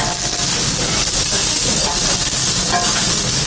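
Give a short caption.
Kobe beef steaks sizzling steadily in their fat on a hot teppanyaki steel griddle.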